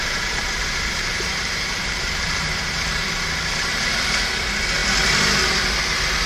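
Steady outdoor rumble and hiss, growing a little louder about four and a half seconds in.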